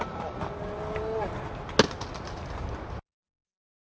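Outdoor plaza ambience with a brief pitched call around the first second and a single sharp knock about two seconds in, then the sound cuts out abruptly a little after three seconds.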